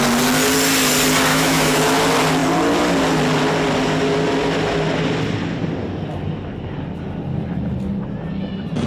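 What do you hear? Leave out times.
Street drag cars revving at the line.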